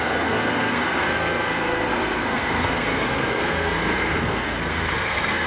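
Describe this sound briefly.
Rescue helicopter's turbine engines and rotor running on a rooftop helipad.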